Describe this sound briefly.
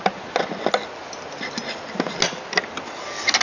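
A small wooden tool box being opened by hand: the brass latch clicking, the lid lifting and hand tools knocking and clinking inside the box. A scatter of light clicks and knocks.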